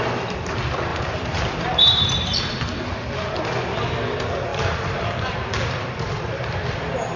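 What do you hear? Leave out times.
A basketball bouncing on a wooden gym floor during play, with players' voices calling out over it.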